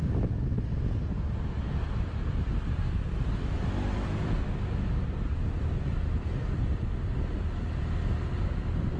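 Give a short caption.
A motor scooter being ridden along a road: its small engine running under a steady, loud rush of wind on the microphone.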